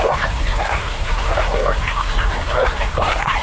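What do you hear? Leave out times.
Shallow water lapping and trickling against the shore: a steady, dense patter of small splashes and drips.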